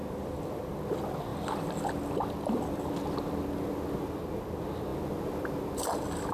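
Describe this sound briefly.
A pike thrashing in shallow water and being dragged out onto a dirt bank: a few scattered splashes and knocks.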